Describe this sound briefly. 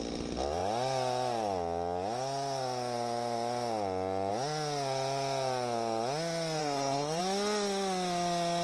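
Stihl 021 two-stroke chainsaw idling.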